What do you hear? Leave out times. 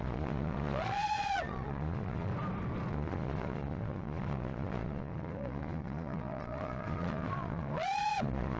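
Steel roller coaster train running flat out, with a loud steady rumble of wheels on track and rushing wind on the onboard camera.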